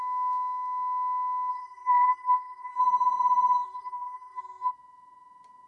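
Steady 1 kHz sine test tone from a signal oscillator, played through a bookshelf speaker by a small 9 V BC337/BC327 push-pull transistor amplifier. Its loudness swells and dips, drops low about five seconds in, and comes back up at the very end.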